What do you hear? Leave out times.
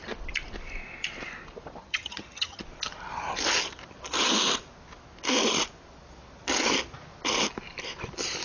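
A person eating jjamppong noodles close to a microphone.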